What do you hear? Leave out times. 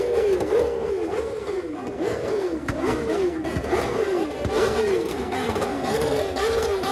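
Sport motorcycle engines revved hard again and again.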